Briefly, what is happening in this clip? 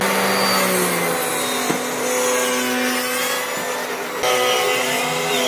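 Handsaw cutting into a clamped pine block: rapid, even strokes in bursts with short pauses.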